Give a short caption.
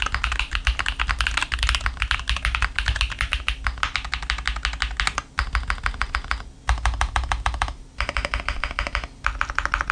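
Fast typing on a KBDFans Maja V2 Alice-layout mechanical keyboard, unmodified from stock: a dense run of keystroke clacks with a few short pauses.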